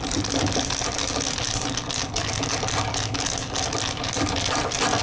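Hand screwdriver turning a screw to fasten a plastic cord clip to a saw body, a rapid, irregular clicking.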